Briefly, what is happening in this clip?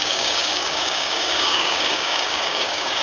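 Sweet appam batter sizzling as it is ladled into hot oil in the wells of an appam pan.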